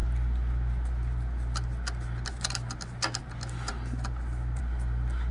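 Steady low machine hum with a regular pulse about three times a second. Over it come a few light clicks of a T30 Torx screwdriver working a heatsink retention screw, the sharpest about three seconds in.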